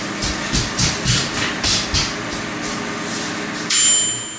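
A handful of light knocks, then a sharp metallic clink about four seconds in that rings briefly.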